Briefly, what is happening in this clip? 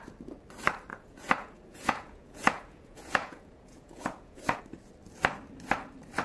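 Kitchen knife chopping peeled fruit into chunks on a wooden cutting board.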